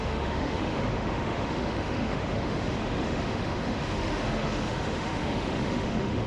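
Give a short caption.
Freight cars rolling past on steel wheels, a steady rolling noise of an intermodal train's well cars.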